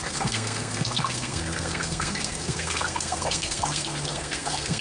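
Cold water trickling and splashing steadily, in many small drips and splashes.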